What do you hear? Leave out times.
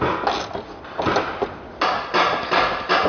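Ratchet spanner clicking in quick, uneven strokes as the snorkel's nylock nuts are tightened against the wing.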